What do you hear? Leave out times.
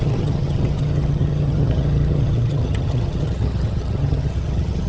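Small motor scooter's engine running steadily while riding over a rough dirt and gravel track.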